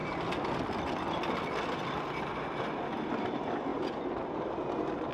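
Miniature ride-on park railway train running past close by: a steady rumble of its wheels on the small-gauge track, with faint clicking.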